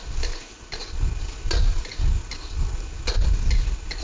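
Metal wok spatula scraping and clinking against a wok as rice cakes, kimchi and scallions are stir-fried: irregular sharp clinks about once or twice a second over a low steady rumble.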